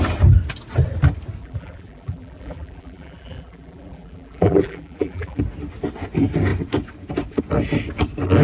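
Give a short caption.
Scattered clicks, taps and scrapes of hands working a stainless steel heater flue fitting into its hole in a boat's cabin ceiling, where it is too tight a fit.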